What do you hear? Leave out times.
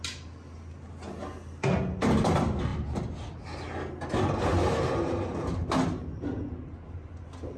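A steel shelf panel being fitted into a metal workbench cabinet: a run of sharp metal knocks and clanks.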